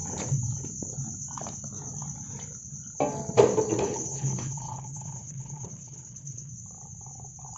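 Crickets chirping in a steady, high-pitched trill, with a few faint knocks and a brief faint voice-like sound about three seconds in.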